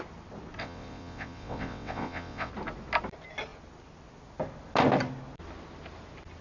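Light, irregular metal clicks and taps of hand tools and outboard lower-unit parts being handled, then a single sharp knock about four and a half seconds in.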